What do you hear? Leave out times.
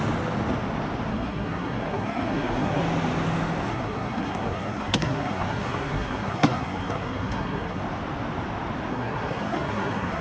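Steady highway traffic noise of vehicles passing.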